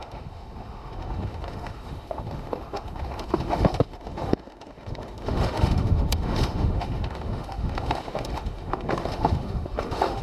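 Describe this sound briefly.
Mountain bike riding fast down a dirt singletrack.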